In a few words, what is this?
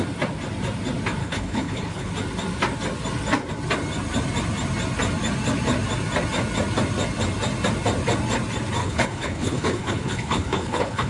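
stone crusher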